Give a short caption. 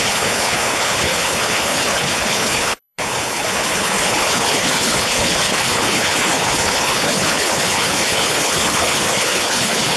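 A waterfall about 25 feet high, pouring over rock ledges into a pool, makes a loud, steady rush.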